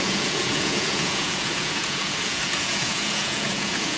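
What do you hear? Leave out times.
Model railway train running along the layout track: a steady whirring hiss of the locomotive's motor and rolling wheels.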